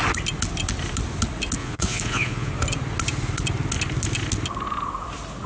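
Stone pestle knocking on a stone grinding slab (shil-nora) as pieces of ginger are crushed: sharp, irregular knocks, two or three a second, that stop about four and a half seconds in. A steady high-pitched tone starts near the end.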